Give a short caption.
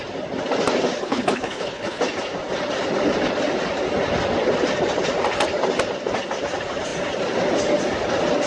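Supervia Série 500 electric commuter train running at speed, heard from an open window of the car. It makes a steady loud rumble with a constant hum and repeated clicks of the wheels over the rails.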